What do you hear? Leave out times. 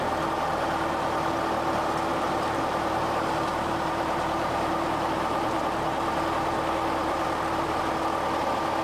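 Cessna 172's four-cylinder Lycoming engine and propeller idling steadily at about 1,000 rpm, heard from inside the cockpit.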